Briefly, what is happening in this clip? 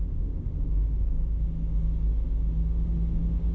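Steady low rumble of a car driving on a paved road, heard from inside the cabin: tyre and engine noise, with a faint hum that drifts a little in pitch.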